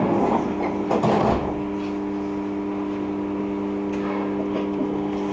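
Steady hum of a Yurikamome rubber-tyred automated train's electrical equipment as it stands at a station, with a couple of sharp thumps about a second in as the doors close. The noise rises slightly near the end as the train begins to pull away.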